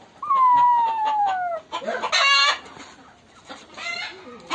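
A kitten's long meow falling in pitch, followed a moment later by a short, harsh cry, with chickens clucking around it.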